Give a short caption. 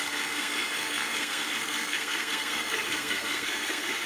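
Cordless drill running steadily with a worn hole saw grinding into wet glass, a continuous even whine with the bit cutting slowly through the sheet.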